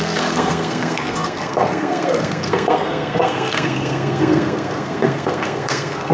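A flat spatula stirring chicken pieces through thick tomato gravy in a granite-coated pan, with irregular scrapes and knocks of the spatula against the pan.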